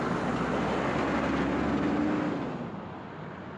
Cl., Bogotá, Colombia - less noisy soundscape.
less noisy soundscape. In this area in the early morning hours, there is little influx of vehicles, some cars and buses pass by, the recording was made near an avenue, some birds are singing in the background.
Región Andina, Colombia, 25 May 2021, 04:00